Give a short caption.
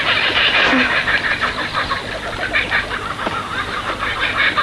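Forest ambience: a dense, unbroken chorus of wild animal calls with fast pulsing.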